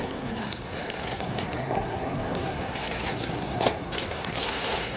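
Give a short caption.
Clear cellophane wrap crinkling in irregular spells as it is handled, gathered at the top of a gift basket and tied with ribbon.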